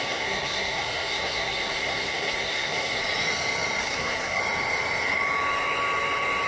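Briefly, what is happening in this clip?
Small handheld hair dryer running steadily with a constant whine, blowing to dry lace base protector sprayed on the skin along the hairline.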